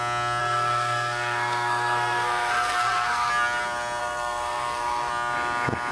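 Corded electric hair clippers running with a steady buzz, cutting a mannequin's hair over a comb.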